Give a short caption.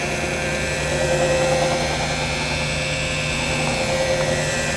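Corded electric polishing machine running steadily as it buffs wax on a glider's fiberglass gel coat, under its own weight with no added pressure.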